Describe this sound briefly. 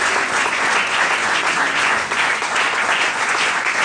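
Congregation applauding: many people clapping steadily together.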